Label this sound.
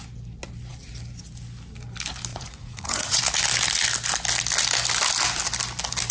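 card pack wrapper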